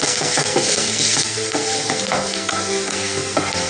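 Wooden spatula stirring a masala of ginger, garlic, green chillies and curry leaves in hot oil in a non-stick pan, with the oil sizzling. The spatula knocks and scrapes against the pan in many short clicks.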